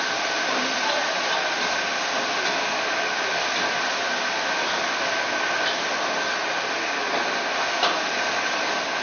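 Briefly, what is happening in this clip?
Chicken stir-frying in a steel wok over a gas flame: a steady sizzling hiss, with a metal ladle stirring and now and then knocking sharply against the wok, several times.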